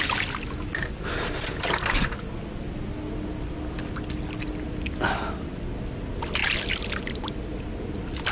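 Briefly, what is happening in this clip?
Water splashing and sloshing in short, irregular bursts as a striped bass is handled at the waterline and released, over a steady low hum.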